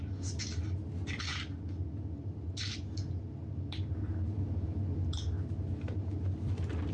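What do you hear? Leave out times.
Scattered light clicks and clinks at an irregular pace over a steady low hum.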